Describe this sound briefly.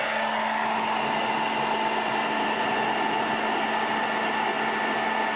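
Handheld hair dryer blowing steadily, a dense rush of air over a steady motor hum.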